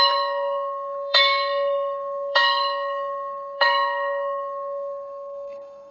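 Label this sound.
bell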